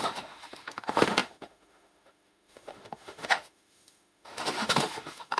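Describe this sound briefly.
Packaging of a new brake set being unpacked by hand: several stretches of crinkling and tearing wrapping.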